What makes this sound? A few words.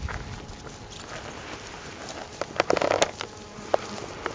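footsteps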